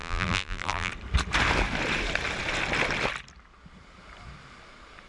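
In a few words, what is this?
river rapids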